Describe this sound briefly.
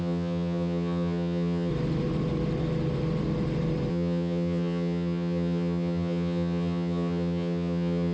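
Robinson R44 helicopter in steady flight: the six-cylinder Lycoming piston engine and rotors make a loud, even drone with a steady hum, unchanging throughout.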